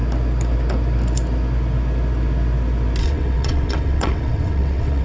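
Small scattered clicks and taps of a Torx screwdriver working the T8 hinge screws on a MacBook Pro's aluminium body, with one sharper click about four seconds in.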